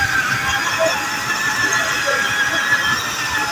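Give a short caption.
Power drill boring into a plastic CCTV pattress box.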